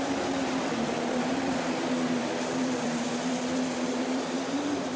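Modified pulling tractor's engine running loud under heavy load, holding a steady pitch as it drags a weight-transfer sled down the dirt track.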